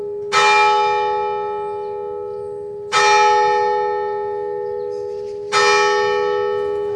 Avinguda de la constitució, Bolulla, Alicante, Espagne - Bolulla - Espagne - clocher 8h matin
Bolulla - Province d'Alicante - Espagne
Clocher - 8h (8 coups - 2 fois) + Angélus
Prise de sons :JF CAVRO
ZOOM F3 + AKG 451B
Comunitat Valenciana, España, 15 July 2022, 08:00